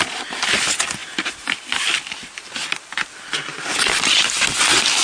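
Packaging being handled: rustling and crinkling with scattered light taps and clicks, busier and louder for the last second and a half.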